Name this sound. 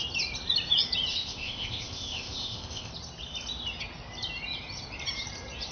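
birds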